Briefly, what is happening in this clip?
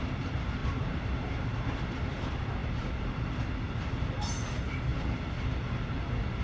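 Freight train of open coal wagons rolling past: a steady low rumble of wheels on rail.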